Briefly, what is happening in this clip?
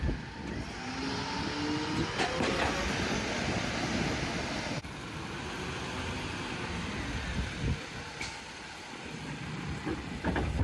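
Freightliner Econic SD McNeilus rear-loader garbage truck at work.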